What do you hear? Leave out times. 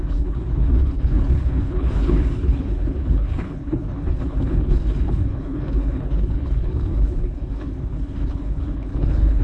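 Mountain bike ridden along dirt singletrack: a continuous rumble of tyres on the trail and wind on the camera microphone, with scattered clicks and rattles from the bike.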